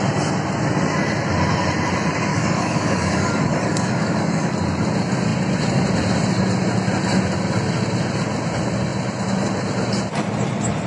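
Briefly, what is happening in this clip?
Cabin noise of an intercity bus cruising at highway speed: a steady low drone of engine and road noise.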